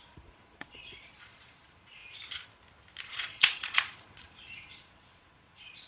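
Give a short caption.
Toy Glock 17 replica pistol being handled and fired.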